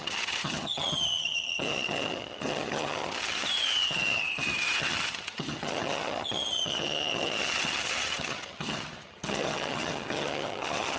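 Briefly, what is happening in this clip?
Aerial fireworks going off in a rapid string of bangs and crackles.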